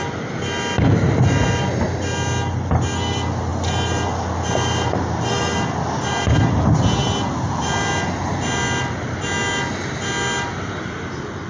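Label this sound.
fireworks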